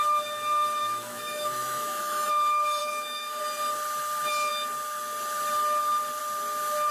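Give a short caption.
CNC router spindle running with a steady high-pitched whine over a hiss, its bit cutting a relief pattern into a wooden door panel; the level wavers slightly as the cut goes on.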